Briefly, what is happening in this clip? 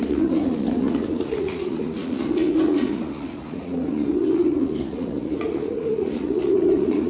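A flock of Lahore pigeons cooing together: many low, rolling coos overlap without a break.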